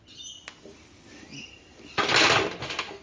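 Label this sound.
weightlifter breathing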